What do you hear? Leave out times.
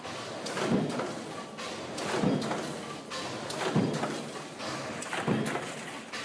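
Punch press on a junction box production line stamping parts from steel strip.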